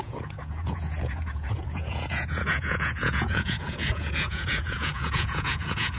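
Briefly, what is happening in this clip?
Dogs panting during play, close to the microphone.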